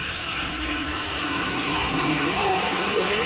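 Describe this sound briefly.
X'Trapolis electric suburban train pulling away from a standstill.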